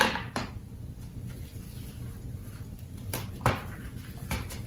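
Ball mill jar lid being fitted and turned by hand: a few scattered faint clicks and knocks, the loudest a little over three and a half seconds in, over a low room hum.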